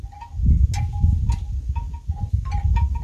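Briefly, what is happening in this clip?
Rapid, irregular light clinks, each with a brief ringing tone, over a low rumble that swells and fades.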